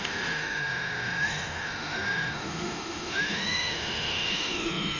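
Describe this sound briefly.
Electric motor and propeller of an 800 mm H-King Hawker Tempest RC warbird whining as the plane taxis, the whine rising and falling in pitch with the throttle over a steady high whistle.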